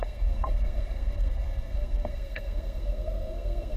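Underwater sound picked up by a submerged camera: a steady low rumble of water against the housing, a faint steady hum, and a few scattered sharp clicks.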